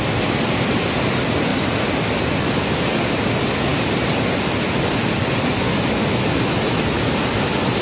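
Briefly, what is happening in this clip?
A waterfall's white water pouring and cascading down a rock slope close by, a steady, loud rush.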